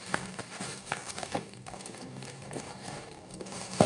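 Plastic packaging crinkling and tearing as it is pulled off a cardboard bearing box, in many short irregular crackles, with one louder sharp crack near the end.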